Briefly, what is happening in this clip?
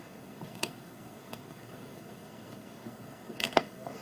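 Chesapeake Bay retriever chewing a wooden stick: scattered sharp cracks and crunches as the wood splinters between its teeth.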